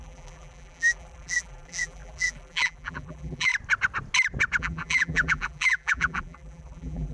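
Partridge (tittar) calling at close range: four short, clear notes about half a second apart, then a fast run of louder, harsher notes, about four or five a second, that stops after about three seconds.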